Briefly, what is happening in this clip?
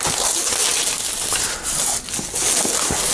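Plastic shrink wrap being peeled off a cardboard box.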